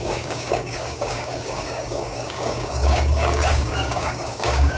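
Water being poured into a stainless steel bowl of flour and sugar while a wire whisk stirs it into the dry mix. In the last couple of seconds the whisk scrapes and knocks against the bowl a few times.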